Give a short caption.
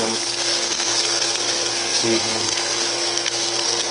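Hot cooking oil sizzling in a frying pan, a steady dense crackle of bubbling oil. A steady low hum runs underneath.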